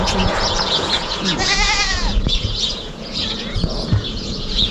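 Livestock bleating: one long, quavering bleat about one and a half seconds in.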